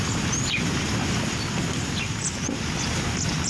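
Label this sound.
leopard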